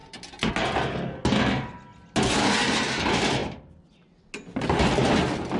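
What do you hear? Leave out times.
Aluminum sheet-metal panels of a walk-in cooler evaporator housing being pulled apart and lifted off by hand, with irregular rattling, scraping and knocks.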